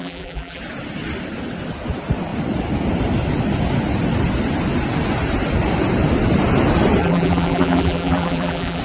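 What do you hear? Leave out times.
Surf breaking and washing up a sandy beach, swelling and easing with the waves, with wind rumbling on the microphone.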